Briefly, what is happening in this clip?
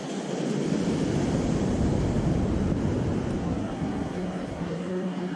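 Surf breaking and washing up the beach, with wind on the microphone, swelling and fading and broken by two abrupt cuts.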